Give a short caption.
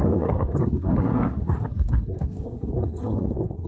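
Wind buffeting the camera's microphone on an exposed summit.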